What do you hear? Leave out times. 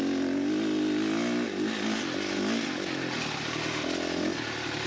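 Dirt bike engine at race pace, heard from on the bike. Its pitch rises and falls constantly with throttle and gear changes.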